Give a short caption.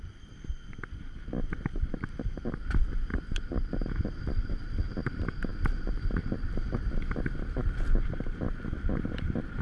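Wind buffeting the microphone of a camera riding on a mountain bike, with the bike rattling and knocking over bumps in the surface. Many short knocks run through a steady low rumble.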